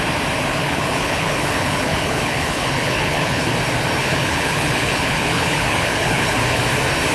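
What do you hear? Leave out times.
Airbus A320-200 jet engines running at taxi power as the airliner rolls in toward its stand.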